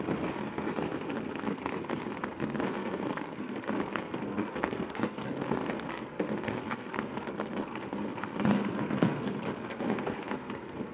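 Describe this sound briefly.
Fireworks display.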